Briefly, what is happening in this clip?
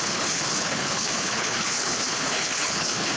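Steady outdoor background hiss.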